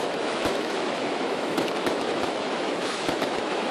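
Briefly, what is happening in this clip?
Fireworks display: a dense, continuous crackle of launching and bursting fireworks, with many sharp pops scattered throughout.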